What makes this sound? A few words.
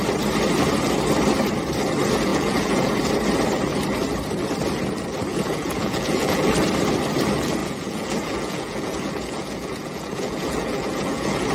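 rain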